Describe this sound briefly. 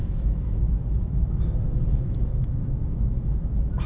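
Low steady rumble inside an Opel Astra's cabin as the car sits in slow traffic.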